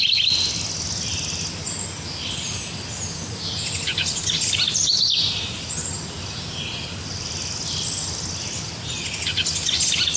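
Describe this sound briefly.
Outdoor ambience.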